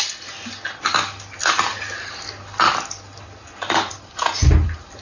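A small dog chewing dry food pieces from a hand, with about six sharp crunches spaced roughly a second apart. A dull thump sounds a little before the end.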